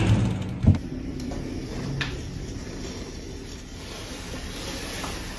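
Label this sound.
sliding door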